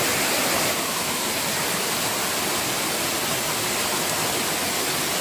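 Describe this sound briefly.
Shallow rocky stream rushing steadily over stones.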